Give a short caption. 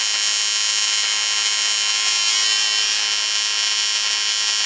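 AC TIG welding arc on aluminum buzzing steadily as a bead is run. It comes from an Everlast POWERTIG 255EXT set to the triangular waveform at 110 Hz AC frequency, 125 amps, no pulse.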